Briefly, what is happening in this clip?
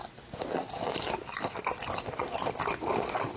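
Close-miked chewing and biting of grilled octopus skewers.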